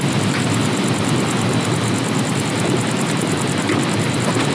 Neringos sav., Lithuania - On the Way to the Beach
Recordist: Raimonda Diskaitė
Description: On the way to the beach on the dunes. The recorder was placed on a wooden path. Grasshoppers, waves and tourists passing by. Recorded with ZOOM H2N Handy Recorder.
July 2016